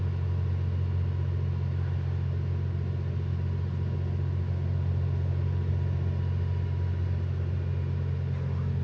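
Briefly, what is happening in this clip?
Twilight Express Mizukaze diesel-electric train (JR West Kiha 87 series) pulling slowly away, its engines giving a steady low hum.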